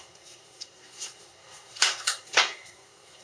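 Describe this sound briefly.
Front fork of a 1992 Honda CBR400RR (NC29) being pushed down and let back up, giving a run of irregular knocks and creaks.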